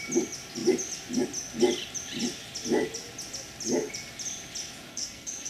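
Howler monkey giving a series of low, rhythmic grunts, about two a second, that stop about three and a half seconds in. A high, repeated chirping runs behind them.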